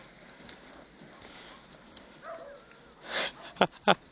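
Handling noise from a fallen enduro motorcycle held on a steep slope of crumbly tuff: light scuffing, two sharp knocks a little under four seconds in, and short hissing breaths or scrapes just before and after them.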